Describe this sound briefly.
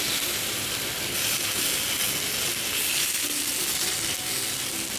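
Soy-marinated chicken thighs sizzling steadily on a hot grill grate, with an occasional scrape or click of metal tongs as pieces are turned.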